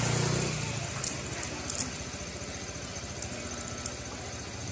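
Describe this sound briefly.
Honda Beat Fi scooter's small single-cylinder engine idling steadily.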